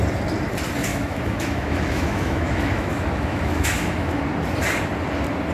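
Steady low rumble of city street traffic, with a few faint short taps of footsteps on the pavement.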